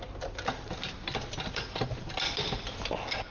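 Irregular metallic clicks and knocks of hand tools and metal parts in a car's engine bay during engine-mount fitting, thinning out near the end.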